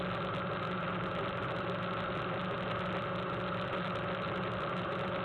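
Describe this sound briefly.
Suzuki GSX750F motorcycle's inline-four engine running steadily on the move.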